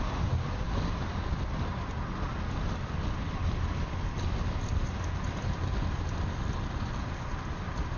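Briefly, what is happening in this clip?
Steady road and engine noise of a car cruising on a highway, heard from inside the moving car.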